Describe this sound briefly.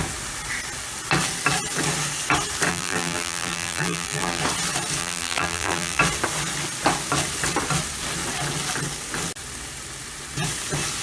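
Tomato and onion masala sizzling in a stainless steel pan as it is stirred, with frequent sharp clicks of the spoon striking the pan.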